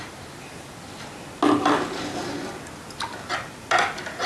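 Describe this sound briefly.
A metal spoon clinking and scraping against a bowl and a dosa pan while oil is put on the pan and batter is scooped: about half a dozen sharp clinks, irregularly spaced.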